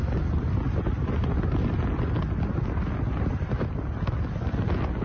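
Heavy wind buffeting on the microphone, with the low rumble of vehicles on the move.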